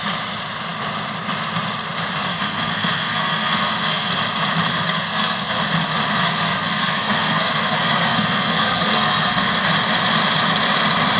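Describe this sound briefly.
New Holland TF46 combine harvester running and harvesting corn with its Capello corn header.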